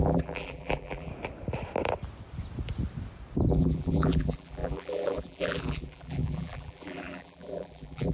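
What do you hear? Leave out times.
Two seven-week-old border collie puppies play-fighting, with their puppy vocalisations coming in irregular bursts separated by quieter gaps.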